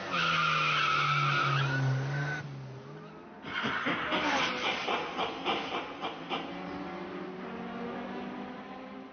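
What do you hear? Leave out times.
Sports car engine at full throttle in a roll race.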